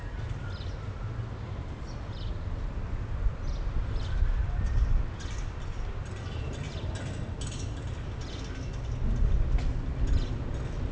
Iċ-Ċittadella, Victoria, Malta - square ambience
Pjazza Katidral, Victoria, Gozo island, afternoon ambience on cathedral square
(SD702, DPA4060)
4 April, ~16:00